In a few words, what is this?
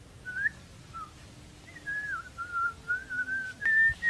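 whistling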